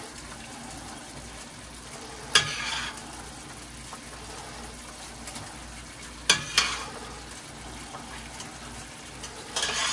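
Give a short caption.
Metal kitchen tongs clacking against the stockpot and frying pan as cooked spaghetti is lifted and dropped into the pan, about six short clatters spread out, over a low steady sizzle from the pan of pasta and broccoli.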